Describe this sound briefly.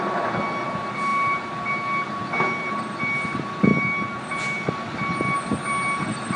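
A truck's reversing alarm beeping steadily, one tone repeated evenly over and over. Scattered knocks and clanks sound under it.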